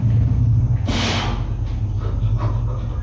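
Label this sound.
breathing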